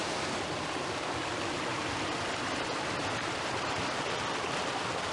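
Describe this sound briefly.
Small waterfall spilling over stepped rock ledges into a creek.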